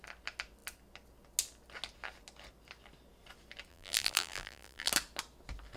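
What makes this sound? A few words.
plastic pouch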